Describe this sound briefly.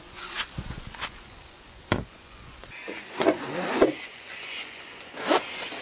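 Handling sounds of camping gear.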